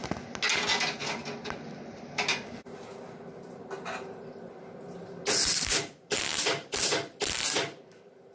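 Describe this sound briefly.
MIG welder tack-welding a steel tube into a cab door frame.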